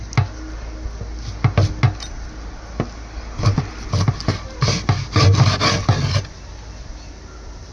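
Kitchen utensils knocking and clattering: a few separate knocks, then a busier run of clatter from about three to six seconds in.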